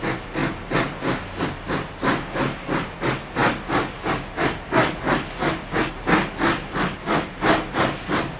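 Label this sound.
steam locomotive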